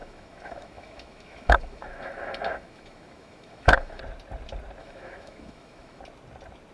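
Underwater sound: two sharp knocks about two seconds apart, the first followed by a short rush of bubbling noise, over faint scattered crackling.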